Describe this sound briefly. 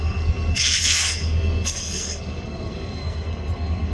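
Indian Railways passenger coaches rolling slowly past on the track, a steady low rumble of wheels and running gear.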